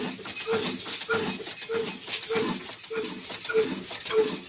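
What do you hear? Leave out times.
Old black single-cylinder desi diesel engine of the Ruston type running steadily.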